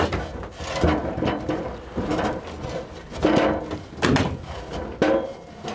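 Irregular knocks and clatters of hard objects being handled, about one or two a second, some with a short ringing tone after them.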